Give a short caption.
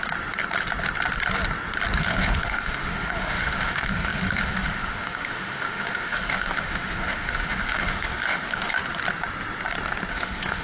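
Swollen mountain stream rushing steadily over rocks, with many small ticks of raindrops striking the phone.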